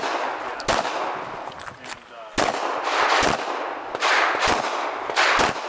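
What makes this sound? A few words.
handgun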